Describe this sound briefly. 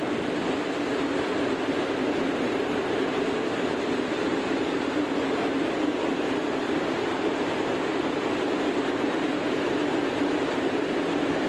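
Freight train wagons rolling past.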